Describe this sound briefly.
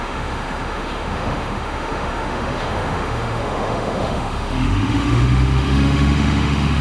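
Diesel engine of a New Flyer D40LF transit bus, a Cummins ISC, pulling away after standing at a light.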